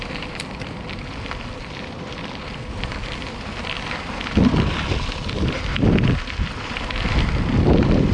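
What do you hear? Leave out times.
Wind buffeting the microphone in repeated low gusts over a steady crackling hiss of bicycle tyres rolling on a gravel trail.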